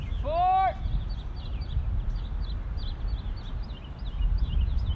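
Many small birds chirping with short, high calls, over a steady low rumble of outdoor air. About half a second in comes one louder, drawn-out cry that rises and then falls.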